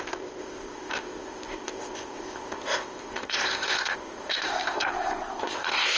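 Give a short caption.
Clockwork spring motor of a 1930s Hornby Racer III tinplate speed boat running down with a loud whir.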